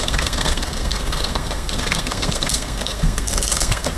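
Computer keyboard being typed on: a quick, irregular run of keystrokes as login details are entered, with a dense flurry of keys a little after three seconds in.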